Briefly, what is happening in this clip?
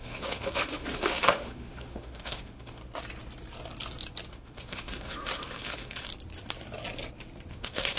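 Clear plastic bag crinkling and rustling as a boxed power supply is lifted out and unwrapped, with cardboard packaging being handled.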